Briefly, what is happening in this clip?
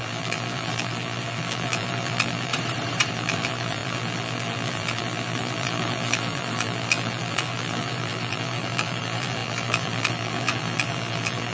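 Metal lathe running steadily as the cutting tool takes a turning cut along a steel snowblower shaft, with faint scattered ticks.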